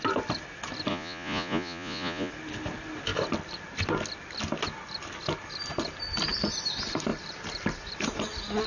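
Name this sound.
potato masher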